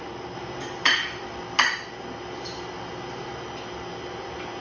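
Fork and spoon clinking against a ceramic plate: two sharp clinks about a second in and just under two seconds in, then a couple of fainter taps, over a steady background hum.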